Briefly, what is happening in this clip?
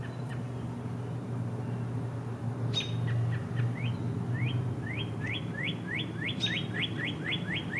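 Songbirds calling.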